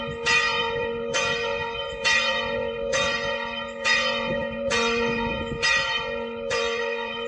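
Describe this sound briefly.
A single church bell, cast by Bettalli in 1811 and tuned to a slightly flat A-sharp, swung by an electric ringing motor in a continuous peal.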